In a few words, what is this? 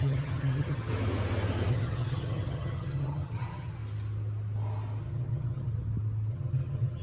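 rumble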